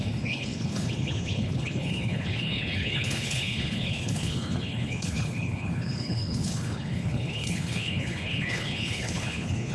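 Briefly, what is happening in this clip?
Woodland songbirds singing: repeated phrases of quick high notes in three spells, with scattered short chips, over a steady low background rumble.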